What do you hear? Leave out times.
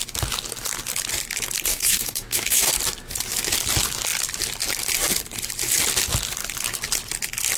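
Trading card packs being opened and handled.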